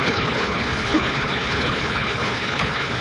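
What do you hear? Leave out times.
Steady low background hiss with a handful of faint, irregularly spaced clicks and taps, like small handling noises.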